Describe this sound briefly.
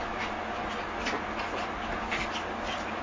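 Two Chihuahuas scuffling and wrestling on a fleece blanket: their paws scrabble and rustle on the fabric in short, scratchy bursts, several times, over a steady background hiss.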